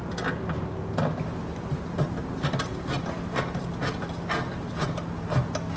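Irregular metallic clicking of a small hand ratchet as oil-pan bolts are run into the engine block, about two to three clicks a second with a few sharper ones.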